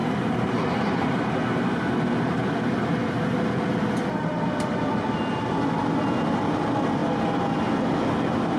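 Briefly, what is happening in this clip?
Steady rumble of street traffic and idling heavy vehicles, with several short hisses along the way.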